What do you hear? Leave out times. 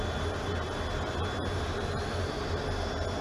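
Jet engine noise heard inside a fighter jet's cockpit in flight: a steady, even rumble with a deep hum.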